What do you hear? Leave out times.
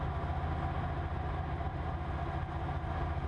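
Single-engine light aircraft's piston engine and propeller running steadily at cruise power, a constant drone heard inside the cockpit.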